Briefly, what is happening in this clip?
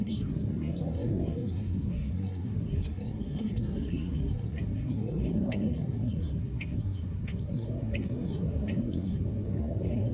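A flock of small birds chirping in a tree: many short, high chirps overlapping without pause, over a steady low rumble.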